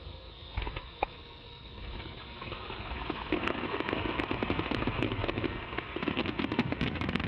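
Fireworks: two sharp bangs about a second in, then from about halfway a dense, rapid crackle of many sharp pops over a low rumble as gold crackling shells burst.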